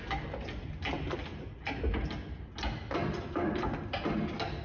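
Hydraulic engine hoist being jacked by its pump handle, a sharp clack with each stroke, about one a second, as it takes up the load of an engine on its chain.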